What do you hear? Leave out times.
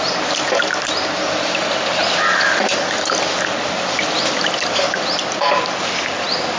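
Handfuls of soaked, wet grain dropped and spread onto a stone hand mill: soft wet patters with scattered sharp clicks of grains landing on the stone.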